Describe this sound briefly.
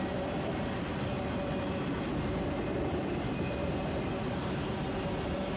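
Union Pacific autorack freight cars rolling past at track speed: steady wheel-on-rail noise with a faint steady tone running through it.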